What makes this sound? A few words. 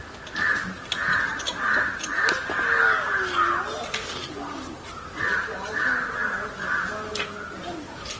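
crow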